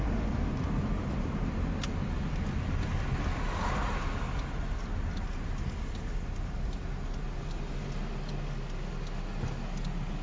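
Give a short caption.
Steady road and engine noise of a Nissan Primera driving, heard inside the cabin.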